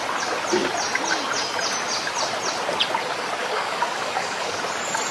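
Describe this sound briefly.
Young cucak rante songbird chirping and trilling in its cage.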